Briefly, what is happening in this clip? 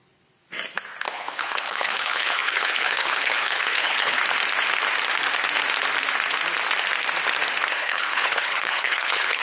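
Concert-hall audience applauding.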